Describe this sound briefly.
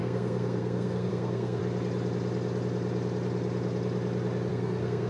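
A large engine idling steadily with an even, unchanging hum.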